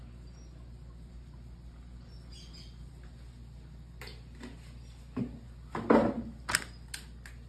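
Low steady hum, then from about four seconds in a run of knocks and clicks as things are handled and set down on a kitchen counter. The loudest is a heavier clatter about six seconds in, followed by a few sharp clicks.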